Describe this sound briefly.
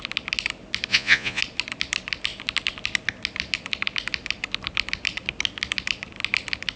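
Fast typing on a Keychron C3 Pro gasket-mount mechanical keyboard: dense runs of key clacks in stretches broken by brief pauses.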